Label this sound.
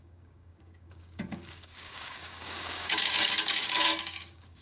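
stones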